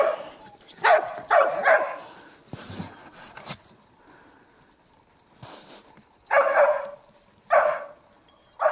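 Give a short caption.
A dog barking.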